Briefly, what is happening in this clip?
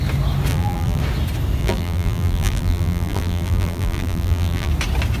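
A cat eating from a plastic food dish: faint, irregular crunching clicks of chewing.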